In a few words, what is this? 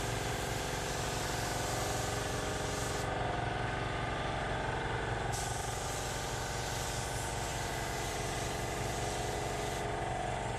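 spray gun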